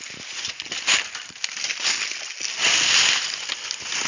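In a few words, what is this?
footsteps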